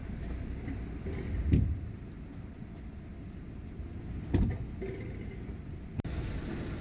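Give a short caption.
Steady low rumble of a motorhome's engine and tyres heard from inside its cab as it drives slowly onto the Eurotunnel shuttle train.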